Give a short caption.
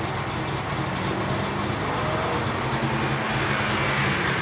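A Honda S2000 driving an autocross course through cones at a distance, its engine note rising and falling as it accelerates and slows.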